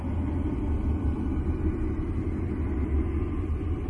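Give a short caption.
Boat motor running steadily, a low rumble.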